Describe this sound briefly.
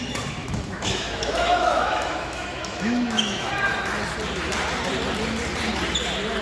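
Badminton racket hitting the shuttlecock.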